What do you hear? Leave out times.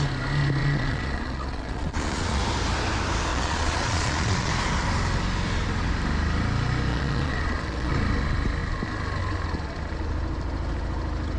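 Motorcycle engine running as the bike is ridden along wet streets, its note rising and falling with throttle and gear changes, under steady wind rush on the camera mic and tyre hiss on the wet road.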